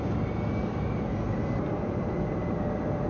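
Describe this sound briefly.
Bucket-wheel excavator 261 running as it digs, a steady mechanical drone with several steady hum tones. Faint short high chirps come through a few times.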